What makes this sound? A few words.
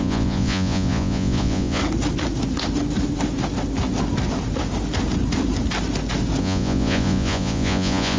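footsteps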